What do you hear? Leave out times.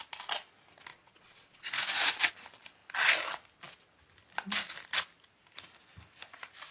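A paper envelope being slit open with a small knife.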